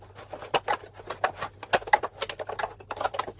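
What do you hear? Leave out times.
Hands and a screwdriver working on a split air-conditioner's indoor unit: irregular clicks, knocks and scrapes of plastic and metal parts as screws are undone and the cross-flow blower wheel and fan motor are taken out.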